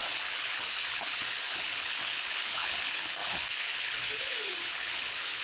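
Minced chicken and frozen mixed vegetables sizzling in a hot frying pan with a steady hiss, as the vegetables are stirred in. A spoon clicks against the pan a few times, most sharply a little after three seconds and again past four seconds.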